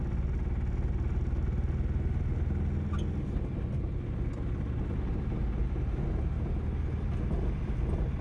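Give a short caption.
Vehicle engine running steadily under way, with road noise.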